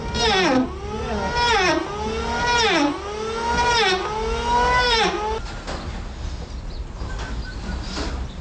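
Corded electric drill boring into the hardwood frames of a wooden boat. Its motor whine dips in pitch and recovers about once a second as the bit is loaded and eased off, then stops about five seconds in.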